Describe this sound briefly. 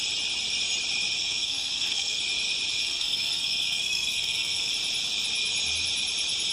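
Amazon rainforest night chorus of insects: a dense, steady, high-pitched trilling and buzzing from many callers at once, with fainter, higher thin tones coming and going on top.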